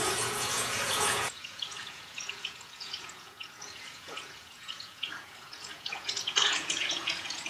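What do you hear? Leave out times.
Water poured from a pitcher into a wash basin.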